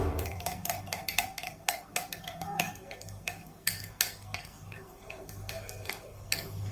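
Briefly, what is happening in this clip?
A spoon stirring yogurt and tamarind chutney in a small ceramic bowl.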